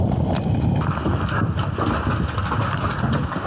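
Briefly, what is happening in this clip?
Footsteps of a person running.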